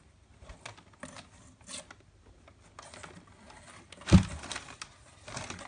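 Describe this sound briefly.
Cat shifting and scrabbling inside a cardboard box: scratchy rustling and scraping on the cardboard, broken by four louder bumps against the box.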